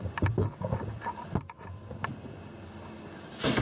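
A few light knocks and clicks, the sharpest about one and a half seconds in, then a short rustle near the end: a door and footsteps as someone walks into a room.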